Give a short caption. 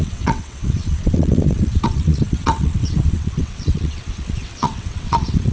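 Footsteps crunching on a gravel path, with a dense low crackle of feet and stones.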